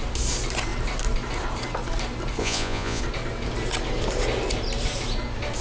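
Tarot cards being drawn off the deck, flipped and laid down on a cloth-covered table: a string of irregular sharp clicks and soft slaps.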